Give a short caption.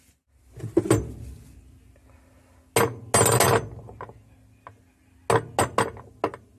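Hammer blows on a steel spanner wrench, driving the tub-retaining nut of a washing machine tight: about a dozen sharp metallic clanks in uneven groups, ending in a quick run of strikes. The blows seat the nut against its stop.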